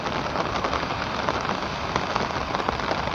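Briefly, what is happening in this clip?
Steady rain falling, a dense even hiss of many small drop hits.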